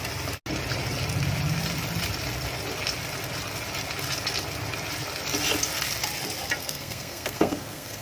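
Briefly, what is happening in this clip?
Breadcrumb-coated banana cutlets deep-frying in very hot oil in a steel pan: a steady sizzle that swells louder at times. A few short clicks of a metal slotted spoon against the pan.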